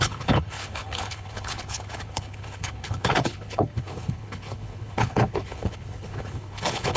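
Scattered taps and knocks of hands handling green onion leaves on a wooden cutting board, with a glass bowl set down on the board, over a low steady hum.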